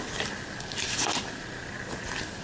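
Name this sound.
book pages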